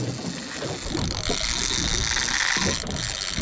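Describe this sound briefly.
Spinning reel being wound against the weight of a hooked fish, its gears giving a run of rapid clicks and rattles.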